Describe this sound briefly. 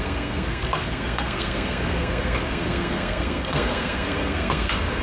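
Utensils clinking against dishes at a meal: a handful of short, sharp clinks at irregular spacing over a steady low room hum.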